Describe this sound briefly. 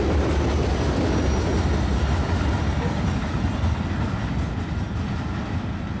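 Freight train's covered hopper cars rolling past, steel wheels running over the rail.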